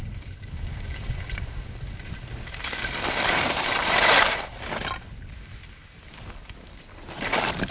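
Wind buffeting the microphone at speed on a ski descent. Two loud hissing scrapes of skis carving across packed snow: a long one about two and a half seconds in and a shorter one near the end.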